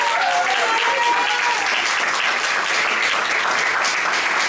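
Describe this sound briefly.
Audience applauding steadily.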